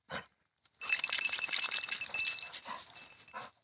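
Metal jingling over a rustling noise for about two and a half seconds, starting about a second in: a retrieving dog's tags and vest hardware rattling as the wet dog moves on the bank beside its goose.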